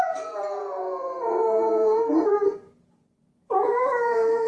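Large shaggy dog howling along to a child's toy piano: two long howls, the first sliding slowly down in pitch, the second starting after a short pause and holding steadier.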